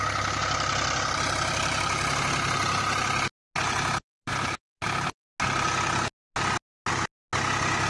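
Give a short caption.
SAME 603 tractor's 60 hp diesel engine running while the tractor works a tine cultivator.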